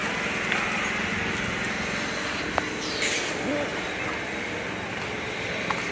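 Steady outdoor street ambience: a continuous hum of traffic with faint voices in the background and a single light click about halfway through.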